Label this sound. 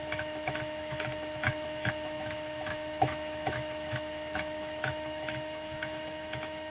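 mouse wheel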